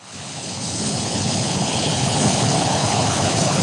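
Steady rushing noise of sea surf and wind outdoors, fading in over the first half-second.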